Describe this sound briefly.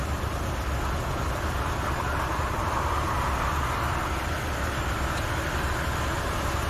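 International semi truck's MaxxForce 13 diesel engine and tyres droning steadily inside the cab at highway speed.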